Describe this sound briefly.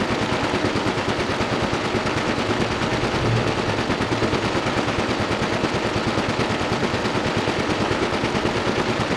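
Toko 810 small offset printing press running, a rapid, steady mechanical clatter as it feeds and prints sheet after sheet.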